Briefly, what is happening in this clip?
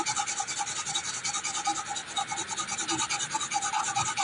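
Colored pencil shading on paper.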